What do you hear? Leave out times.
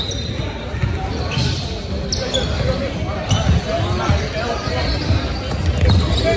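Basketball game sounds in a large echoing gym: a basketball bouncing on the hardwood court, with indistinct voices and shouts from players and onlookers throughout and a few short high squeaks.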